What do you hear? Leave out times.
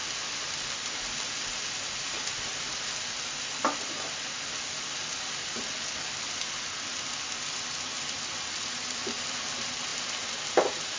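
Sliced shiitake, enoki and Japanese leek sizzling steadily in oil in a frying pan.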